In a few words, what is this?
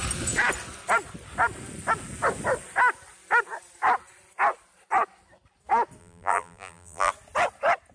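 dog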